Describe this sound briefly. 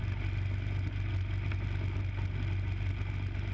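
Running engine of a 5 hp MTD snow blower, a steady single-cylinder note.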